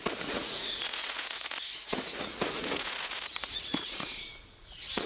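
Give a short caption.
Brothers Pyrotechnics Godfather firework display kit firing a rapid string of shots.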